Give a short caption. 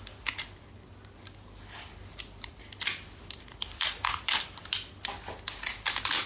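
Wrapping being peeled and unwound off an L.O.L. Surprise toy ball, crackling and crinkling in quick, uneven clicks.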